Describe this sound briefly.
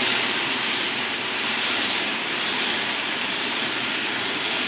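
H0 model train running: a Roco ÖBB 1216 Taurus locomotive with sound hauling eight four-axle tank wagons, giving a steady rolling noise with faint steady tones.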